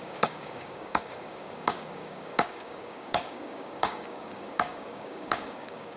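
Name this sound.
axe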